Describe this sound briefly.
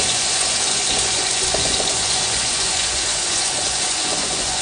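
Sliced onions sizzling steadily in hot oil in an aluminium pot while being stirred with a metal spatula.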